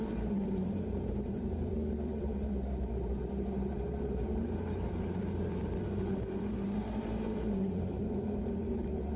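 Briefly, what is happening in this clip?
Super Pro race truck's engine heard from inside the cockpit at racing speed, loud and continuous.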